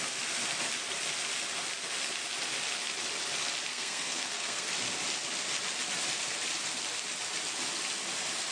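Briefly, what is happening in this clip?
Steady rushing of a waterfall.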